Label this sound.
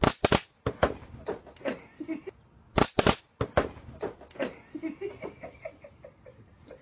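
stun gun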